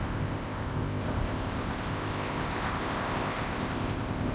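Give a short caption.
East Sea surf breaking and washing onto a sandy beach, a steady rush that swells several times as waves come in, with wind blowing on the microphone.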